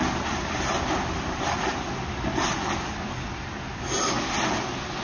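Black plastic bag being handled and crinkled in a few short rustling bursts, the longest near the end, over a low steady background rumble.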